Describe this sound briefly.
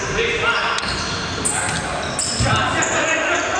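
Futsal game sounds in a large echoing sports hall: players shouting and calling out, thuds of the ball being kicked, and short high squeaks of shoes on the court floor.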